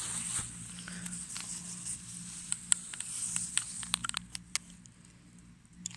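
Rustling and light crunching of grass as a Shiba Inu on a leash sniffs and then trots through it, with a run of sharp little clicks and snaps between about two and a half and four and a half seconds in. A low steady hum sits underneath.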